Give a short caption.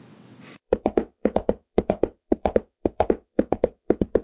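A person snoring.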